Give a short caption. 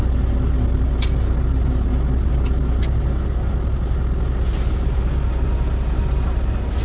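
Steady low rumble of a parked semi truck's idling diesel engine, heard inside the cab. Scattered clicks and knocks of things being handled in the cab come over it.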